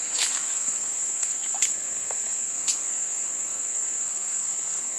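Steady high-pitched drone of insects in the swamp forest, with a sharp click at the very start and a few faint ticks.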